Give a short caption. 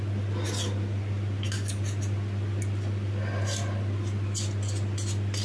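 Spoon tapping and scraping against paper cupcake cases and a metal muffin tin as chocolate cake batter is spooned in.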